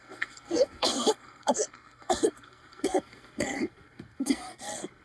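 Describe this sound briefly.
A woman coughing and gasping in a dozen or so short, uneven bursts over a faint steady background ambience.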